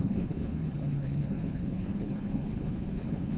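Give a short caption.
Inside the cabin of a MAN 18.310 city bus: its compressed-natural-gas engine drones with the Voith automatic gearbox, the pitch rising and falling as the bus speeds up and slows, mixed with road rumble.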